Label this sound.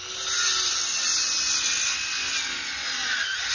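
power tool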